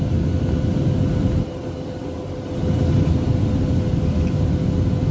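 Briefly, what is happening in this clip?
Boeing 737-800 cabin noise in flight.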